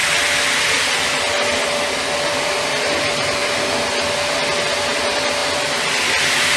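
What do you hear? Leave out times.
Running plastic recycling and pelletizing line: a steady rush of air like a blower, with one constant hum tone underneath.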